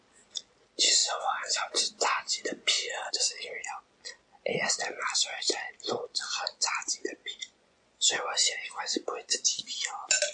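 Close-miked whispering by a young man, in three stretches of several seconds with short pauses between.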